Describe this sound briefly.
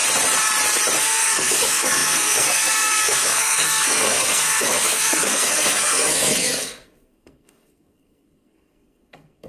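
Electric hand mixer beating thick cake batter, a steady motor whine with the beaters churning through the mix.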